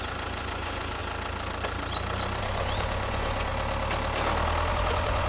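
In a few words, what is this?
tractor engine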